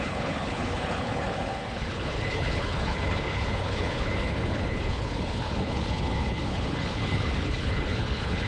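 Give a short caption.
Case IH 8250 combines running as they harvest wheat.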